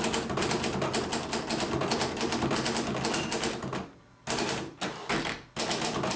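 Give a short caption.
1963 Hermes 3000 manual typewriter being typed on: quick runs of key and typebar strikes, broken by three pauses.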